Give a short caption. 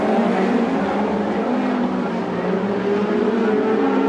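A pack of Lightning Sprint cars racing on a dirt speedway oval: many engines running hard together, their pitches rising and falling as the cars accelerate and lift through the turns.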